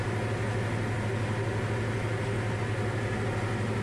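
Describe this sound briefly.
Diamond DA40 light aircraft's piston engine and propeller droning steadily, heard from inside the cockpit, with an even low hum and fine pulsing that stay constant.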